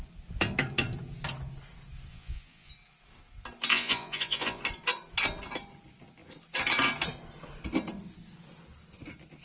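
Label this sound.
hitch pin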